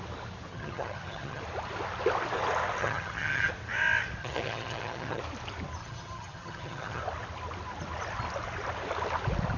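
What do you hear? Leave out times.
Calm sea water splashing and lapping gently around a swimmer.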